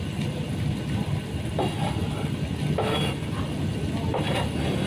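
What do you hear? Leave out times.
Milkfish soup simmering in an aluminium wok: a low steady rumble of the boiling broth and stove, with about six sharp clicks scattered through it.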